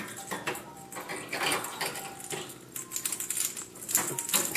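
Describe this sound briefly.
A ferret scrabbling about in the plastic tray of its wire cage, making a busy run of irregular clicks, knocks and rattles.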